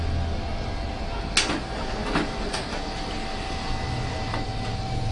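HP LaserJet Pro M1136 laser multifunction printer running a copy job: a steady motor hum and whine with several sharp mechanical clicks, the loudest about one and a half seconds in.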